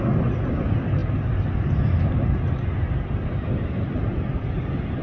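Steady low rumble of a distant twin-engine jet airliner rolling out on the runway just after landing.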